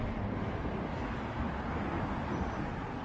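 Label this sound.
traffic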